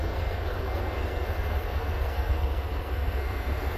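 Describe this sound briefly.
Amtrak passenger train led by GE P42 diesel locomotives approaching and passing at speed: a deep engine rumble builds as the locomotives close in.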